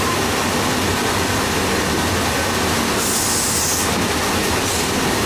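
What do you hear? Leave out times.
Paddle steamer's steam engine running, its crankshaft turning with a steady mechanical rumble.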